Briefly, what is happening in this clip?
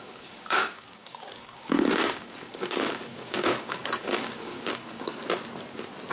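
Close-up biting and chewing of hard white chunks: irregular crisp crunches and cracks.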